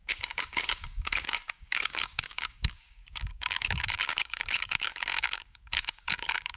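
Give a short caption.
Deer rattling call worked hard in long runs of rapid clacking and grinding, broken by a few short pauses, imitating two bucks fighting to draw in a buck.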